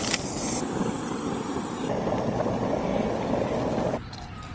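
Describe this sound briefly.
Small canister camping stove on butane-propane gas: a hiss of gas, a sharp igniter click.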